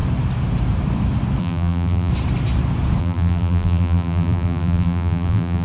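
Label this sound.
hummingbird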